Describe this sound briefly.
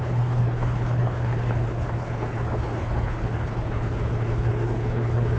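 Vehicle driving along a gravel dirt road: steady engine hum with tyre and road noise.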